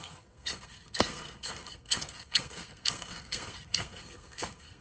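Ferrocerium rod scraped again and again with a steel striker, throwing sparks into a pile of wood shavings: short, sharp scrapes about two a second.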